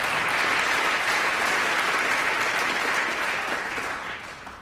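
Snooker crowd applauding a good shot. The clapping is dense and steady, then dies away near the end.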